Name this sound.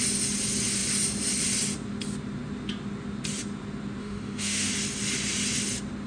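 airbrush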